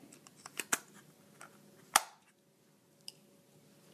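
Scattered clicks and knocks of a Walther CP88 air pistol being handled as its grip panel is fitted back on the frame. The loudest is one sharp click about two seconds in.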